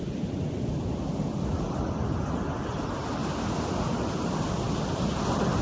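Ocean surf breaking on a sandy beach: a steady wash of waves that swells louder near the end.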